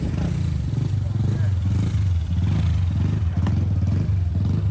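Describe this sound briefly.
A vehicle engine running steadily close by, loud and low.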